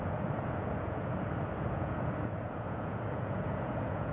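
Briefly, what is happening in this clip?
Small cargo ship's diesel engine running as the ship moves slowly away along the canal: a steady low rumble that fades slightly.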